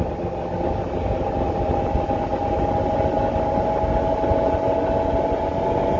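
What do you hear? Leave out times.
Inside the cabin of a BMW 535i xDrive F10 at highway speed: a steady hum from the worn front wheel bearing hub assembly, over road and tyre rumble. The bearing is failing and due for replacement.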